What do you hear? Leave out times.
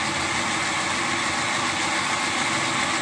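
Märklin BR 247 Vectron H0 model locomotive running on a rolling-road test stand, its motor and rollers making a steady whirring hum that grows gradually louder as it steps up through its speed steps during speed calibration.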